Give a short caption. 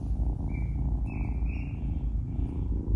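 Kitten purring in a steady low rumble while playing with fingers.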